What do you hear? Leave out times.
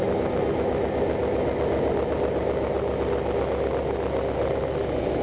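EMD SW9 switcher locomotive's two-stroke diesel engine running steadily as the locomotive rolls along the track, heard from down beside the wheels.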